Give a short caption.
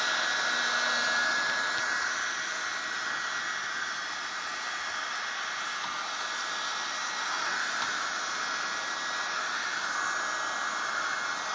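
Electric paint stripper (heat gun) running continuously, its fan blowing hot air with a steady whine over the rush of air, warming a plastic radiator grille.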